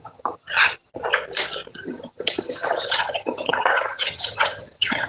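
A person slurping up a mouthful of instant noodles and chewing them: a run of irregular wet, squishy mouth sounds that starts about half a second in.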